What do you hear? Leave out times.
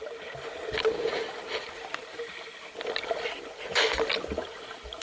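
Creek water heard through an underwater camera: a steady, muffled rushing and gurgling with a faint steady hum. Four loud, short bursts of splashing and bubbles cut through it.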